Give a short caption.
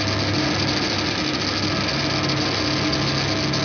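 Loudspeaker feedback drone from hand-built speaker-and-microphone feedback instruments: a loud, steady wall of hissing noise with several held pitches stacked over it, some of them fading in and out as the mix is adjusted.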